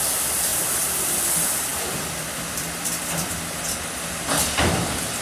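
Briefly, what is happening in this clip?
AA-7VF seven-brush roll-over car washing machine running, its rotating brushes scrubbing a car with a steady rushing hiss.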